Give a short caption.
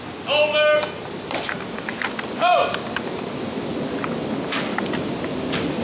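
A soldier calling out drawn-out ceremonial commands: three loud, long calls.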